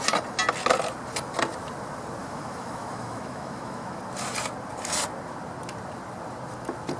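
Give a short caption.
Scattered sharp clicks and scrapes of metal and plastic as a car battery's terminal clamp and cable are handled during disconnection. They come in a few short clusters over a steady background hiss.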